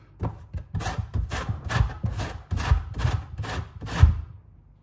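Rhythmic rasping scrapes, about three strokes a second, of citrus zest being worked on a kitchen grater. The strokes stop about four and a half seconds in.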